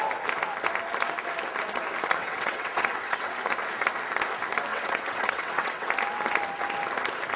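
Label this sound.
audience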